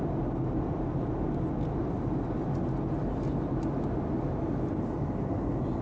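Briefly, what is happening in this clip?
Steady low drone of a Boeing 737 MAX 8's CFM LEAP-1B engines and airflow in flight, heard inside the cabin from a window seat over the wing.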